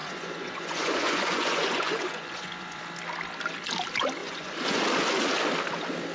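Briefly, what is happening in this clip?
Sea waves washing in on the shore.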